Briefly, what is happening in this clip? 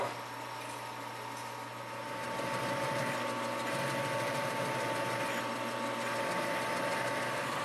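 A few clicks and knocks as a metal lathe's gear levers are set.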